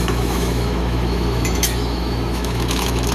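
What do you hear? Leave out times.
Steady low hum of a rolled ice cream machine's refrigeration unit cooling its steel plate, with a few light clicks and taps as metal spatulas and chocolate-covered pretzels are set down on the frozen plate.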